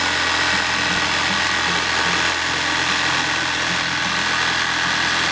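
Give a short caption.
Blue electric jigsaw running steadily with a high whine as it cuts around a car tyre's sidewall beside the steel wheel rim, to free the tyre from the wheel.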